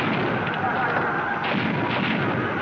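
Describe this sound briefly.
Film battle soundtrack: rifles firing almost without pause, many shots overlapping, with shouting voices mixed in.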